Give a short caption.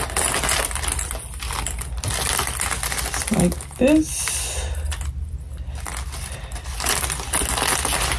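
Artificial berry garland being handled and bent into a ring: its little balls and wire stems rustle and click against each other in bursts.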